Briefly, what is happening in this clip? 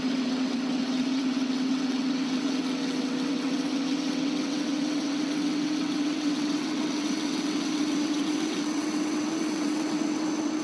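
Single-engine turbine helicopter running up for takeoff, its turbine whine and main rotor rising slowly and steadily in pitch.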